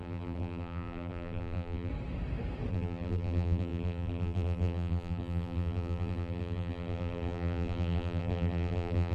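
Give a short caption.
Coal hopper cars of a freight train rolling past, a steady rumble of wheels on the rails.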